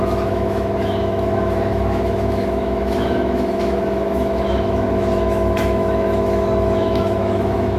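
A steady machine hum made of several held tones, with a single faint click about five and a half seconds in.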